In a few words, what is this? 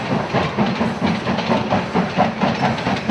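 steam locomotive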